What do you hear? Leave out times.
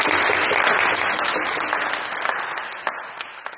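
Audience and players applauding.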